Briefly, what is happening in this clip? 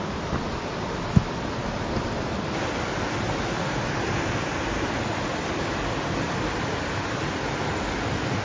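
Small waterfall pouring into a rock pool: a steady rush of falling water.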